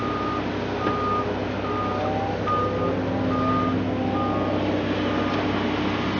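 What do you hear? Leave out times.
Liebherr wheel loader's diesel engine running steadily.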